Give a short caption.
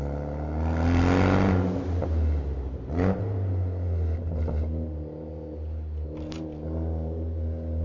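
A car engine running and revving, its pitch rising and falling.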